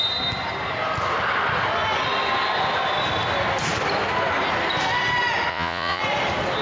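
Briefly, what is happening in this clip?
Volleyball rally on a hardwood court in a large echoing gym: a ball being hit, with sharp smacks of contact, under a steady din of players' calls and voices.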